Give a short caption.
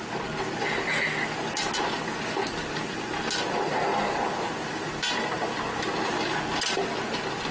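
Popcorn popping in an electric popcorn popper under a clear plastic dome. It starts as a few scattered pops.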